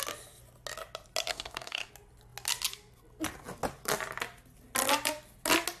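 Corrugated plastic pop tubes being stretched and squashed, giving a run of sharp pops and clicks in irregular bunches.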